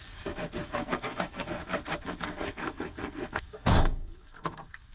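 Bar of surf wax rubbed over a surfboard deck in quick strokes, then one loud thump about four seconds in.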